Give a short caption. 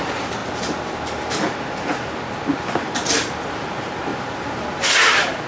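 Bread dough being kneaded by hand on a wooden tabletop.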